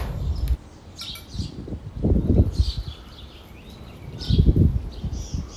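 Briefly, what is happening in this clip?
Small birds chirping and tweeting in short high calls.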